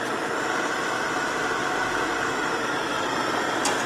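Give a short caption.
Handheld gas torch flame hissing steadily as it heats an aluminum exhaust stinger for brazing with aluminum rods.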